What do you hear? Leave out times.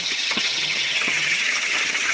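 Pieces of fish frying in hot oil in a deep black cauldron: a loud, steady sizzle with spitting crackle.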